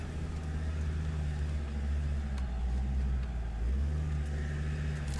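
Land Rover Discovery 2's Td5 five-cylinder turbodiesel running steadily as it pulls the vehicle slowly up a rough, rocky track, heard from inside the cabin. Its note rises a little about three and a half seconds in, and a few knocks come near the end.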